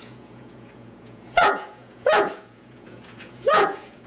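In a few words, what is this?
dog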